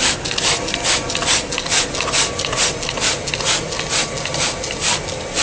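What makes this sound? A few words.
spray bottle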